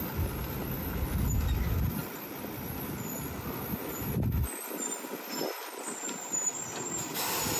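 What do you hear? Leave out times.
1997 Mack RD rear-loader garbage truck's diesel engine pulling away and running.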